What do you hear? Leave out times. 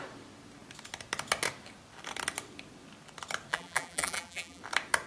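Small hand-held carving blade shaving and scraping a tagua nut (vegetable ivory) in short, crisp strokes that come in irregular flurries with brief pauses: the early roughing-out of a carving.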